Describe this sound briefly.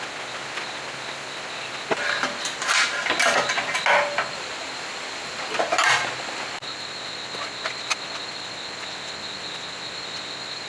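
Scattered clinks and knocks of hand tools and metal parts, a few at a time with quiet gaps between, as wires are joined and a control box is fitted onto a generator.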